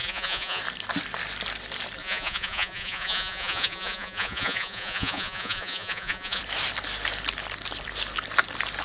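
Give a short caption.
Litter of Irish Setter puppies eating soaked puppy food from a stainless steel feeding dish: many small wet smacking and chewing noises with clicks of teeth and paws against the metal.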